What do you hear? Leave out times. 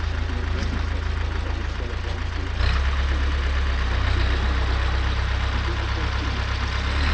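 Compact tractor engine idling, its note changing a few times.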